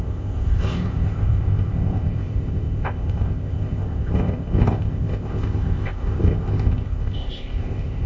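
A vehicle's engine running steadily while driving, with a few brief horn toots.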